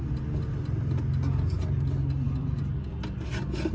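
Light knocks and rubbing of a hand moving about inside the wooden case of an ODO 368 wall clock, over a steady low hum.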